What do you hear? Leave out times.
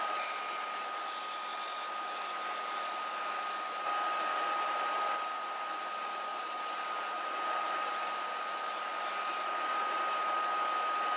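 Electric sanders running, a steady motor whine over the rasp of wood being sanded.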